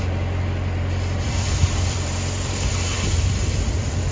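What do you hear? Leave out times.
Oxy-acetylene cutting torch hissing as it works on steel angle iron.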